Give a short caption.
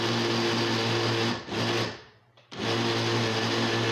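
Electric countertop blender running, blending a thick oat, banana and chia batter with a steady motor whine.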